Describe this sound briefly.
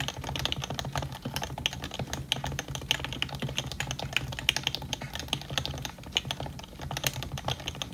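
Fast continuous typing on an HHKB Professional 2 electrocapacitive (Topre) keyboard whose switches have been lubricated with Krytox 105 oil.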